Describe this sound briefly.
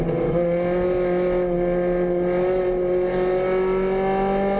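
A VW Rabbit GTI race car's inline-four engine at full throttle, heard from inside the stripped cabin. It climbs in pitch through the gears.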